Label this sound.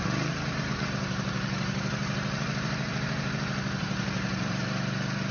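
engine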